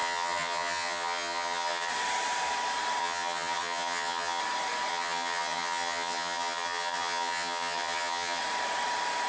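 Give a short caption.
Handheld hair dryer blowing steadily on a dog's wet coat, a constant rush of air with a thin steady whine running through it.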